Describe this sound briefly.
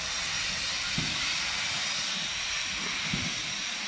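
Steam locomotive venting steam: a steady loud hiss that slowly eases off a little.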